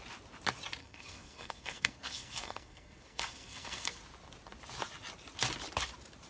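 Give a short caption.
Light rustling of paper signatures and handling of the binding thread as knots are tied.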